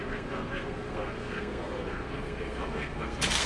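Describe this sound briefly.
Generac generator sets running steadily, a low drone with a constant tone under background chatter.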